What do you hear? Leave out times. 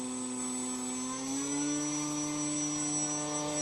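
Small brushless outrunner electric motor spinning a propeller under load, being run up by its speed controller.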